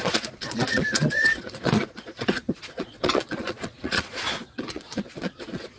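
Irregular clicks and knocks of hands and a tool working along a window-screen frame, the sharpest knock about one and a half seconds in. A brief faint high whistle-like tone sounds about half a second in.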